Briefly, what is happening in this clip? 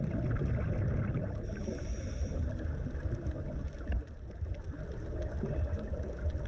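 Underwater sound through a GoPro's waterproof housing.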